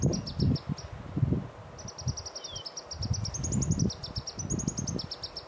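High-pitched rapid trills, about ten pulses a second, come in repeated phrases that rise and fall a little in pitch, with a pause near the middle. Two faint short downward-sliding notes are heard, one at the start and one about halfway. Irregular low thumps sound underneath.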